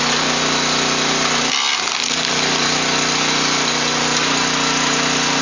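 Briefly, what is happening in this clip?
A 10 HP Briggs & Stratton engine runs steadily on a log splitter, driving the hydraulic ram through a log.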